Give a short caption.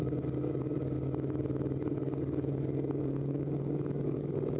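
Harley-Davidson V-twin engine running steadily under load as the motorcycle pulls up a mountain road.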